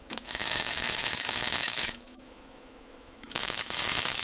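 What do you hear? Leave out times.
Electric arc welder laying a series of short welding beads on steel.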